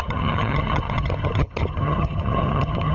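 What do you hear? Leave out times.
Wind rushing over the microphone of a camera mounted on a moving bicycle, mixed with the steady noise of city traffic. A few short, sharp knocks stand out now and then.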